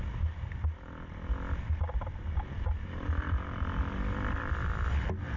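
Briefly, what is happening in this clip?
KTM 250 SX-F motocross bike's four-stroke single-cylinder engine being ridden hard, its revs rising and falling again and again as the rider accelerates, shifts and backs off.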